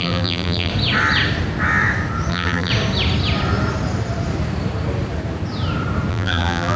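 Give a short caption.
Crows cawing among other birds calling in trees, with quick runs of sharp repeated notes and a few falling whistles throughout, over faint outdoor background noise.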